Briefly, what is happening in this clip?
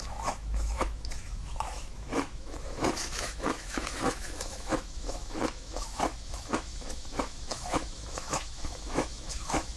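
Shaved ice crunching between the teeth as it is chewed.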